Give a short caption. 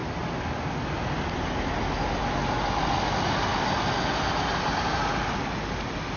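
MAN single-deck city bus engines running at a bus interchange, with a steady low engine hum.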